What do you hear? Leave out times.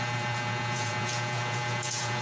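Low steady electrical mains hum.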